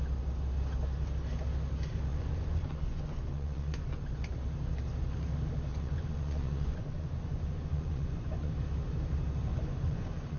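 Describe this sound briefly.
Inside the cab of a 2012 Kenworth W900L rolling down the road, its Cummins ISX inline-six diesel drones steadily under road and tyre noise.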